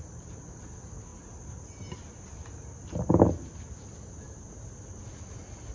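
Steady high-pitched chirring of crickets, with one short thump about three seconds in.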